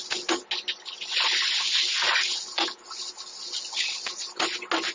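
Sheet of aluminium foil crinkling and rustling as it is handled and folded by hand, in a run of irregular sharp crackles over a hiss.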